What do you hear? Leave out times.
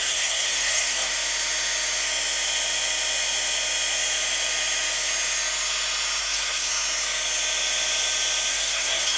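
Hand-held embossing heat tool switching on.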